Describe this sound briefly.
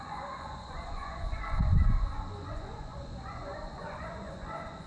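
Hunting hounds baying on and off in the woods during a deer drive.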